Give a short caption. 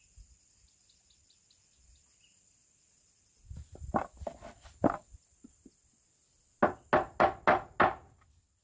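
Hammer blows on wood in quick groups of three to five sharp knocks.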